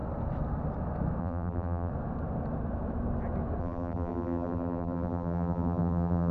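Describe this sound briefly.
Boat motor running steadily under a rush of wind and water noise.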